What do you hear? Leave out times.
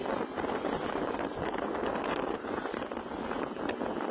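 Steady road and wind noise of a vehicle travelling fast on a highway, with frequent short rattles and knocks throughout.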